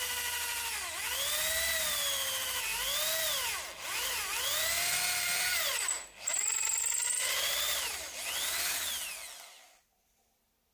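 Electric drill boring through a wooden block held in a steel bench vise; the motor's whine rises and falls in pitch several times as it runs, breaks off briefly about six seconds in, then runs again before winding down and stopping near the end.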